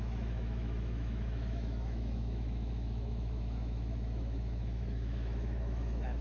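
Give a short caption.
Parked ice cream truck's engine idling up close, a loud steady low hum.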